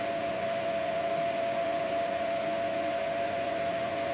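A steady tone at one even pitch, unchanging throughout, over a faint background hiss.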